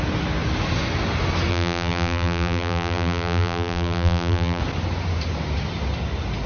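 Steady low rumbling background noise, even throughout with no distinct events.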